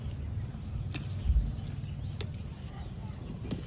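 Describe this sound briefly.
Green chillies being picked by hand from a potted chilli plant: a few sharp snaps from the stems over a low rumble on the microphone.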